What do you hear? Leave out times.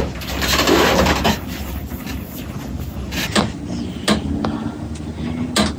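Stylus tip tapping and scratching on an iPad's glass screen.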